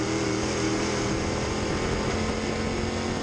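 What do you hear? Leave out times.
A dirt-track Sportsman race car's V8 engine running at race speed, heard from inside the cockpit. The engine note climbs steadily down each straight.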